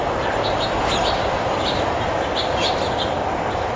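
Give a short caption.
Small birds chirping in quick, scattered calls over a steady low background rumble.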